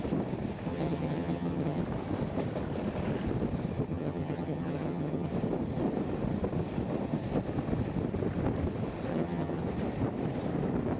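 Wind buffeting a microphone held out of a carriage window of a moving train, over the steady running noise of the train hauled by a Class 37 diesel locomotive.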